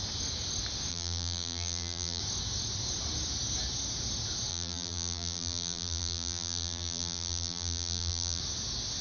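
Steady high-pitched chorus of insects buzzing in the trees, with a faint steady low rumble underneath.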